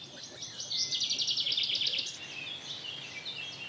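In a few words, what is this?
songbird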